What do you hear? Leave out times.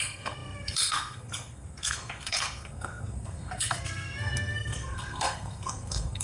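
Chopsticks clicking and tapping against a plate of fried pork ribs, with many small sharp clicks at irregular intervals, some ringing briefly.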